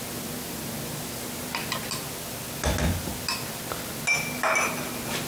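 Metal spoon clinking and knocking against dishes while squash purée is being spooned out: a scattered run of short clinks over about three seconds, one duller knock among them, and the loudest clinks ringing briefly.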